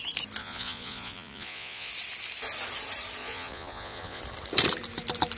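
Cooking sounds: a stone roller grinding on a stone slab, then a steady hiss like a curry sizzling in an iron kadai for about two seconds. A few knocks follow near the end before the sound cuts off suddenly.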